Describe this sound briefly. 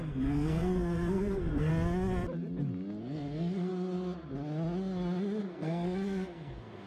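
KTM 125 SX two-stroke dirt bike engine revving.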